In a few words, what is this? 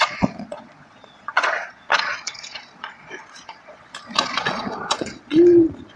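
hockey stick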